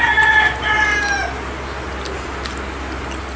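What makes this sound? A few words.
rooster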